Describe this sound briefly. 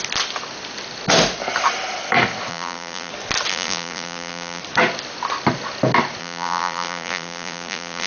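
Divider plates being pried out of a block of hard, brittle salt soap with pliers: a run of irregular sharp cracks and snaps.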